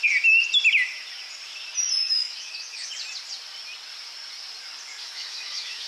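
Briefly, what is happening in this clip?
Outdoor nature ambience: a steady high insect drone, with birds chirping in short scattered phrases.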